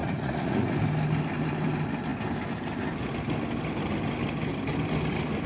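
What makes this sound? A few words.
car engine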